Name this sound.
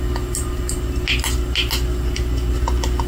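clicks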